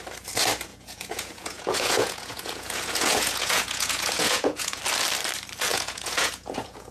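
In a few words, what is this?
plastic bag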